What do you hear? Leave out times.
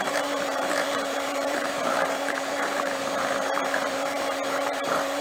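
Electric hand mixer running steadily, its beaters whirring through thick cake batter in a glass bowl.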